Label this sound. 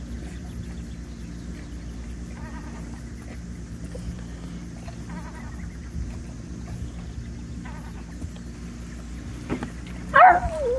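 dog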